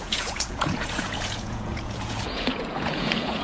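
A kayak being paddled: paddle strokes dipping and splashing in calm water, with scattered small clicks and knocks over a low, steady rumble.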